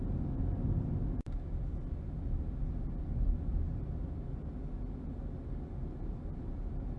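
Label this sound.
car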